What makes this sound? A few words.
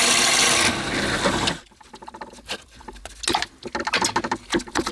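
drill press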